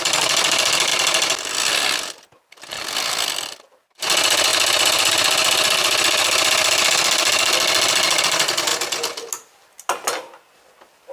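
Sewing machine stitching a seam in fabric: a short run that speeds up, a brief second run, then a long steady run of about five seconds, ending with a few clicks about nine seconds in.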